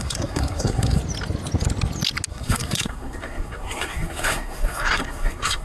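Rope and mesh keep net being handled against a boat's rail: irregular clicking, rattling and rustling as the net's tie is worked loose and the net is pulled up.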